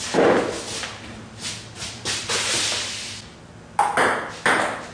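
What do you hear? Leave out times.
Table tennis rallies: the celluloid ball clicking back and forth off the paddles and the table top in quick, even strokes.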